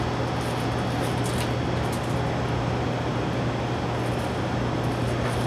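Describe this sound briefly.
A steady mechanical hum with an even hiss, like a fan or air-conditioning unit running, unchanged throughout. A few faint light clicks as the printer's wiring and plastic spiral cable wrap are handled.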